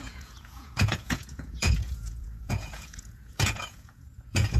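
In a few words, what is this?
digging tool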